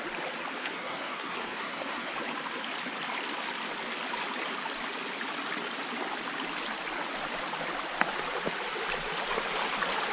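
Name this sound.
stream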